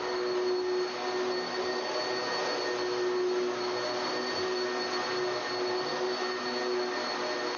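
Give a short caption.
Vacuum cleaner running steadily.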